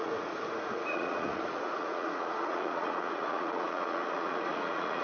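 An Alstom Citadis 305 electric tram approaches on steel rails, a steady running rumble of wheels on rail that grows slowly louder toward the end.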